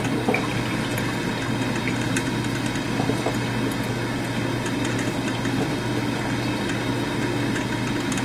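Black & Decker thermal-carafe drip coffee maker brewing: a steady hiss and gurgle of heating water with many small scattered pops and drips, over a low steady hum.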